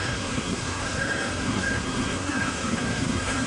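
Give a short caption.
Steady whirring hum of computer cooling fans running.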